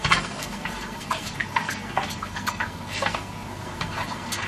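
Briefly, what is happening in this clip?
Ironing a pillowcase: a clothes iron moves over the fabric and ironing board with many small, irregular clicks and taps, over a low steady hum.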